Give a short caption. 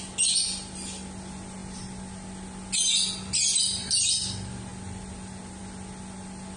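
A lovebird giving short, sharp, high-pitched calls.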